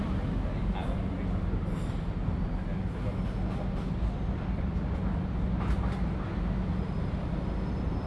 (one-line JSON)
{"title": "Victoria Square, London. - Victoria Square Building Work.", "date": "2017-06-30 12:48:00", "description": "Victoria Square is usually a quiet spot in the middle of London. However, on this occasion there was building work taking place at one of the properties. Also one or two impatient drivers. Zoom H2n.", "latitude": "51.50", "longitude": "-0.14", "altitude": "16", "timezone": "Europe/London"}